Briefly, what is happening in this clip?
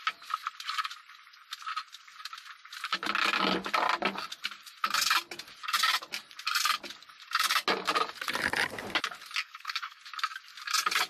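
Steel bar clamps and tools clinking, rattling and knocking as they are handled on a plywood workbench, in many quick irregular clatters while a glued face frame is clamped up.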